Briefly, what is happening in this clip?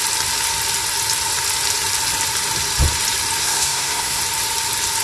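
Chopped onions, green chillies and curry leaves sizzling steadily in hot oil in a frying pan.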